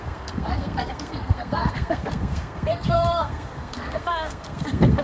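Footsteps of several people walking on a paved parking lot: a run of short, uneven thuds from shoes on the pavement, with brief voice fragments now and then.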